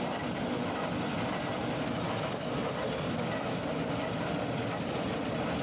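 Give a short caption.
Aveling and Porter steam road roller under way on a tarmac lane: a steady, loud rumble and clatter of its iron rolls and engine, heard from a wagon it tows close behind.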